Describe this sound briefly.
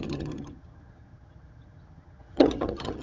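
Electric drift kart (Razor Crazy Cart XL with an upgraded motor and chain drive) running over pavement: a mechanical whirring and rattling that fades as it slows.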